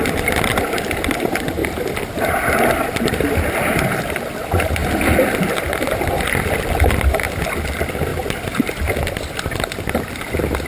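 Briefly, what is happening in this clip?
Underwater reef ambience heard through a GoPro's waterproof housing: a muffled, steady wash of moving water with scattered sharp clicks and crackles, swelling louder now and then.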